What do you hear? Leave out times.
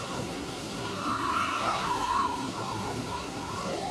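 Whitewater rapids rushing steadily as an inflatable raft goes down a drop.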